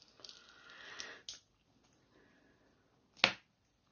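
Silicone mould being flexed and peeled away from a cured resin casting: a soft crackling rustle for the first second and a half, then a single sharp snap near the end.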